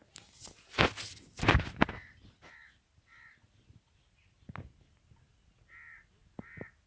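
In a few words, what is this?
crow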